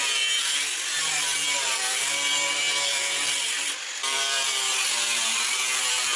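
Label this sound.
angle grinder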